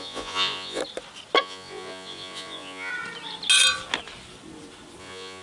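Food-prep handling sounds: a knife shaping a crumb-coated chicken cutlet on a wooden chopping board gives one sharp tap just under one and a half seconds in, and a brief ringing clink follows about three and a half seconds in, with soft rustling in between.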